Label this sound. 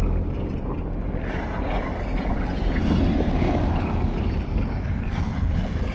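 rumble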